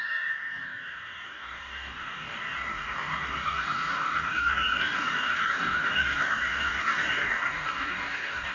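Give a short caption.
Life-Like Proto 2000 GP30 model diesel locomotive running under its ESU sound decoder, the locomotive sound played through the small onboard speaker.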